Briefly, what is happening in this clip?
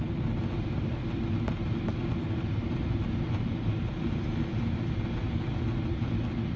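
Cabin noise of a Boeing 777-300ER in descent, heard from a window seat: a steady low rumble of engines and rushing air, with a few faint clicks.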